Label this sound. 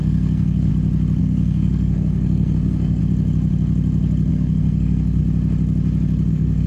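race car engine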